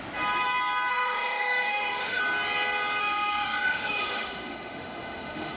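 Vintage electric tram's wheels squealing on a curve of the track: a steady, high-pitched squeal of several tones at once, lasting about four seconds and fading out.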